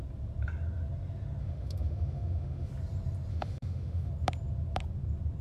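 Steady low rumble of a car heard from inside the cabin, with three short clicks in the second half.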